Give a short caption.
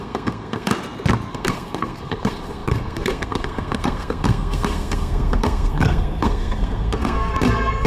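Basketballs dribbled on hard ground in rhythm.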